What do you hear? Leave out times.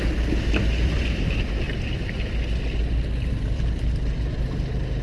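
Small fishing boat's engine running steadily, a low even drone, with a few faint knocks from handling the net.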